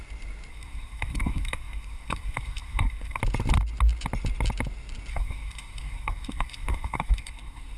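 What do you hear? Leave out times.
Mountain bike rolling down a rough dirt trail, rattling and knocking over bumps in quick irregular clicks, with a steady low rumble underneath. A few harder jolts stand out.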